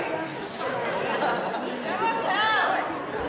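Audience chatter: many voices talking over one another at once.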